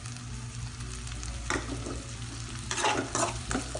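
Carrots and green beans frying in oil in a kadai over raised heat, a light steady sizzle. A metal ladle clicks once about one and a half seconds in, then knocks and scrapes against the pan in a quick run of sharp clicks over the last second and a half.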